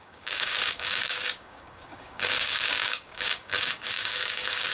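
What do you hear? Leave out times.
Stick-welding arc crackling in a string of short bursts as new nuts are tack-welded onto a steel angle grinder guard.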